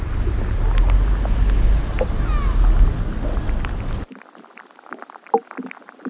Kanaleneiland, Utrecht, The Netherlands - Hydro & seagull
hydrophones & stereo microphone